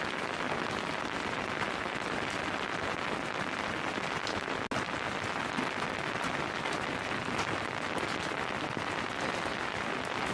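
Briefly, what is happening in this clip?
Heavy rain falling steadily: a dense, even patter of raindrops.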